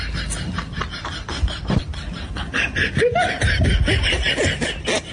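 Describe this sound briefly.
A person laughing in quick repeated pulses.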